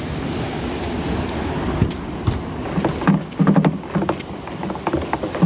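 Steady wind and sea noise on a small open fishing boat, joined about halfway through by a run of short knocks and thumps.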